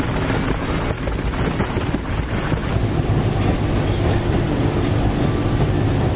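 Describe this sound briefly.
Boat running at speed across open water: steady outboard motor noise mixed with rushing water along the hull and wind, loud and unbroken.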